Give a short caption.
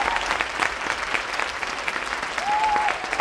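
Audience applauding, slowly dying down.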